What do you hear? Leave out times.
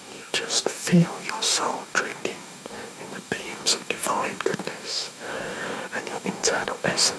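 A man whispering, reading aloud in short phrases with brief pauses and crisp clicks and hisses between words.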